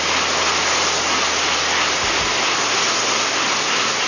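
A Shinkansen bullet train passing through the station at high speed: a loud, steady rush of air and wheel noise.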